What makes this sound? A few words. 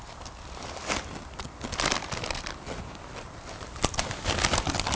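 chip bag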